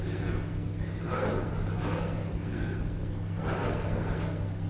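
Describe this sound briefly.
A person breathing hard from exertion.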